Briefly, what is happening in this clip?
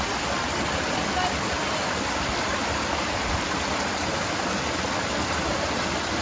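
Small waterfall spilling into a rocky stream pool.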